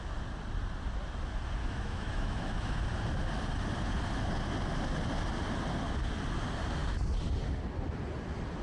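Ocean surf breaking and washing over rocks along a rocky shore: a steady rush that swells through the middle and eases off near the end, over a low rumble of wind on the microphone.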